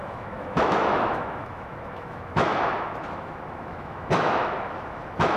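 Four gunshots at a firing range, unevenly spaced a second or two apart, each followed by a long reverberant tail.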